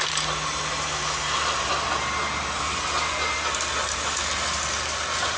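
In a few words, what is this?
RC truck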